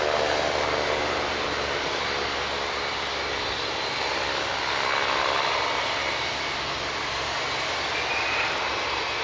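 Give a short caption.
McDonnell Douglas MD-88's two rear-mounted Pratt & Whitney JT8D low-bypass turbofans at takeoff thrust, a steady loud jet noise heard from behind as the airliner rolls away down the runway.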